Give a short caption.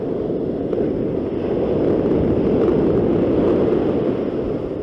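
Ocean surf breaking and washing up a sandy beach, with wind buffeting the microphone.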